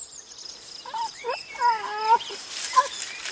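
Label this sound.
baby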